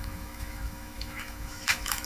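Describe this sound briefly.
Paper Pumpkin cardboard kit box being opened by hand: a few sharp clicks and snaps.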